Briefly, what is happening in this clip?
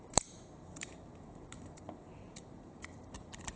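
Stanley retractable utility knife's slider clicking as the blade is pushed out and drawn back into its locking notches: scattered sharp metal clicks.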